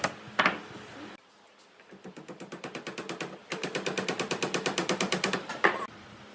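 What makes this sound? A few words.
power drill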